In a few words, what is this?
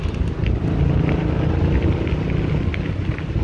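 bicycle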